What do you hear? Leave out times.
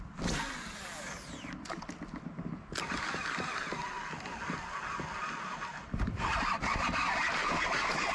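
A cast with a fishing rod and reel: a sharp click.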